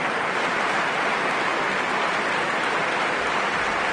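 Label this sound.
audience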